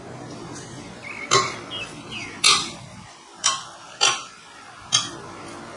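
A metal slotted spoon clicking against the side of a pot while fluffing cooked basmati rice: five short, sharp clicks roughly a second apart, the second one the loudest.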